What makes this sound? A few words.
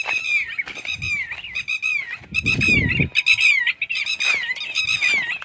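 quail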